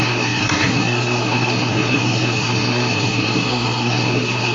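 Steady electrical hum with a faint high steady whine over a light hiss, and one faint short click just under a second in.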